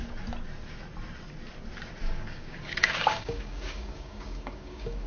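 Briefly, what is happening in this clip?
Stainless steel Grainfather brewing kettle and its parts knocking and clinking as they are scrubbed and handled during cleaning.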